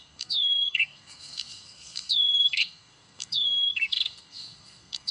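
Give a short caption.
Ashy tailorbird (prenjak kepala merah) calling a sharp 'tirr tiirr' again and again, a lure call. Each note is high and drops quickly in pitch.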